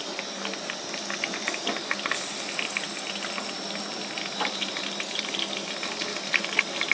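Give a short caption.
Whole spices frying in hot mustard oil in a metal kadhai: a steady sizzle with a few sharp clicks of a steel spoon stirring against the pan.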